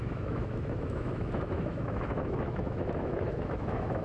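Wind buffeting the microphone over the steady running of a Bajaj Dominar 400's single-cylinder engine as the motorcycle rides along.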